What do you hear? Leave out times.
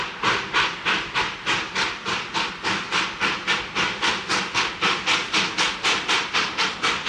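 Baldwin 2-6-2 steam locomotive No.12 working hard.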